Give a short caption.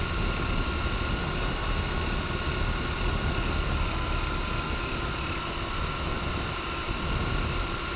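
Electric motors and tandem rotors of a Syma S022 Chinook RC helicopter in flight, heard from the recorder it carries: a steady high whine over gusty wind rumble on the microphone.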